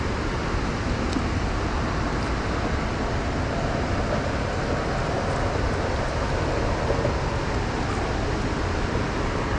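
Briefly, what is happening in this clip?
Steady rush of fast-flowing river water below a dam, an unbroken even noise.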